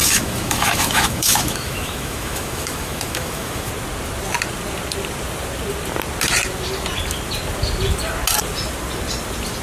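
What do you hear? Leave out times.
Spoon clinking and scraping against a small bowl while stirring a sauce: scattered short clicks and light scrapes.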